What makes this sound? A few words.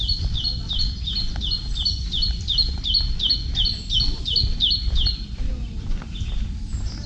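wildlife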